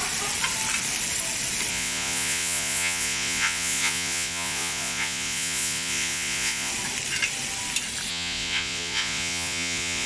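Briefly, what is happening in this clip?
Meat and vegetables sizzling steadily on a cast iron jingisukan dome grill plate.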